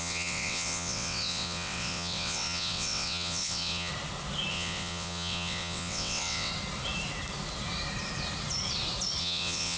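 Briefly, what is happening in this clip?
Woodland birds singing, many short falling chirps and phrases repeating over a low steady outdoor background, with a few sharp snaps at intervals.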